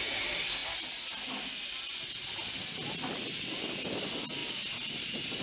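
Steady hiss of steam venting from the front end of the Iron Horse, a small steam locomotive. About half a second in, the hiss turns higher and brighter and then holds.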